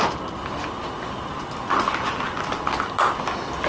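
Blue plastic training revolver being drawn from a leather belt holster and handled: a few sharp clacks, two close together near the start and the loudest about three seconds in.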